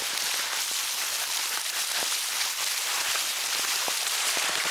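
Komase chum of krill and bread-crumb groundbait being stirred and scraped with a scoop in a bait tray, sped up five times so that it becomes a dense crackling hiss like rain.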